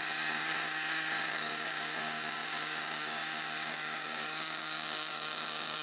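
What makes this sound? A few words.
nitro engine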